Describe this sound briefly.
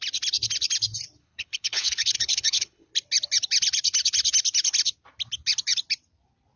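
Young brown-throated sunbird (sogon) singing: bursts of fast, high-pitched twittering chatter with short pauses between them.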